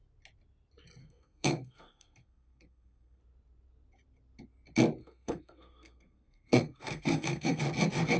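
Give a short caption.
Small saw blade of a Leatherman Rebar multitool cutting a pine board by hand. It starts with scattered short, halting strokes while the thin blade struggles to start the cut.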